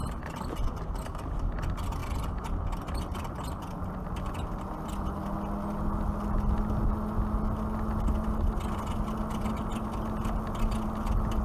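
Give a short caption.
Wind noise on the microphone and tyre noise from a Black Tea Bonfire X electric motorcycle riding at about 20 to 30 km/h.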